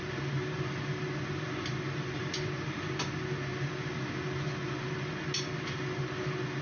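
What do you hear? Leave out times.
Kitchen range hood fan running with a steady hum. Over it come four or five sharp clicks of metal tongs against the frying pan and plate.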